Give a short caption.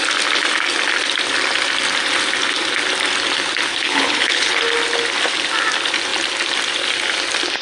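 Marinated chicken pieces shallow-frying in hot coconut oil with green chillies and curry leaves: a steady sizzle full of small crackles and spits, while a slotted spatula turns the pieces in the pan.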